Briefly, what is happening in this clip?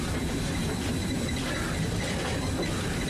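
Steam locomotive No. 630, a Southern Railway 2-8-0, running, heard from inside its cab: a loud, steady din of the locomotive and its wheels on the rails.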